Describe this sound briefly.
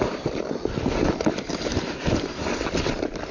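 Footsteps and rustling: irregular crunches and scrapes on the ground, with clothing brushing.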